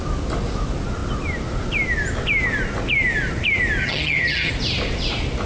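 A bird singing, a quick run of about seven falling notes from about a second in, then a few harsher, broader notes near the end. A clock ticks faintly about twice a second underneath.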